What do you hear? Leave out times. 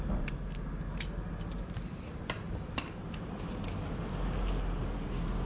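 Steady low rumble of a motor vehicle engine running throughout.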